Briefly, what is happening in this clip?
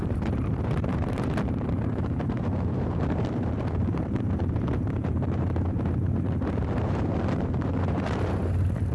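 Victory Highball's big V-twin engine running at road speed, drowned in heavy wind buffeting on the microphone.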